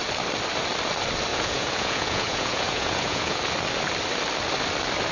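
Heavy rain falling steadily on the fabric of an awning tent room and the ground around it, a constant even hiss of rainfall.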